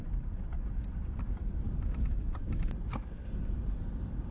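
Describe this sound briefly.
An off-road vehicle driving over a rough dirt and rock trail: a steady low rumble of engine and tyres, broken by many short clicks and knocks from stones and the body of the vehicle.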